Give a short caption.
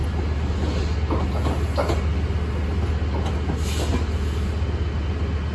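Metrolink commuter train pulling out and rolling away along the platform, with a steady low rumble and scattered clicks from the wheels on the track.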